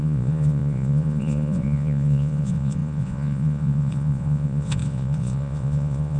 Poznan, balcony - humble-bee in a bucket
a stray, tired humble-bee trying to get out of a plastic bucket
Poznan, Poland, 4 July 2013, ~22:00